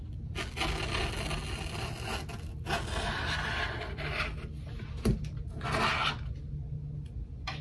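Razor blade scraping old screen adhesive off the edge of an iPad's aluminium frame. There is a long stretch of scraping, a short sharp tick about five seconds in, then another brief scrape.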